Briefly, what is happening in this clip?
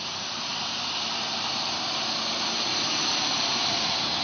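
John Deere 6830 Premium tractor's six-cylinder diesel engine running under load as it pulls a Strautmann loader wagon picking up grass.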